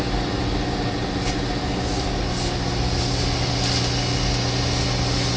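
Running noise of the Sunrise Izumo, a 285 series electric sleeper train, heard inside a compartment: a steady hum with a constant low drone, with a few faint clicks.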